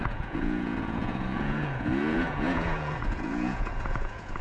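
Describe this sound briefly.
KTM dirt bike engine revving up and down.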